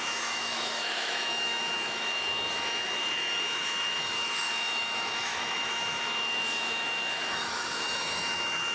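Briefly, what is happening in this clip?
Handheld electric car-drying blower switching on and running steadily with a high whine, blowing rinse water off the car's paint.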